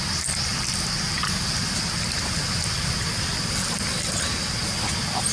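Steady outdoor background noise: a low rumble under an even hiss, with a couple of faint clicks.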